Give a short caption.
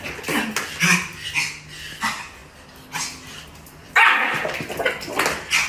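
Small fluffy white dog barking in a string of short, sharp barks.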